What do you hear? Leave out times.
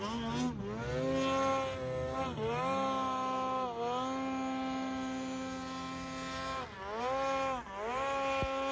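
Two-stroke snowmobile engines running hard at high revs in deep powder.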